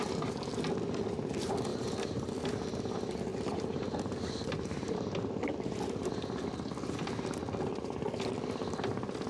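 A small engine running at a steady, even drone, with scattered light clicks and knocks over it.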